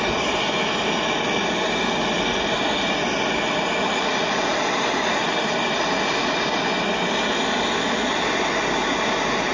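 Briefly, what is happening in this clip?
Handheld gas torch burning steadily into a crucible of molten sterling silver, an even, unbroken rushing noise.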